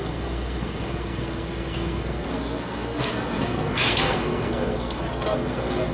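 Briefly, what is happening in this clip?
Garage background of a steady low rumble.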